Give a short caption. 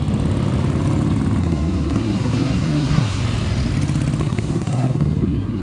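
Motorcycles, several of them classic bikes, riding past one after another, each engine note rising and falling as it goes by, over a steady low engine hum.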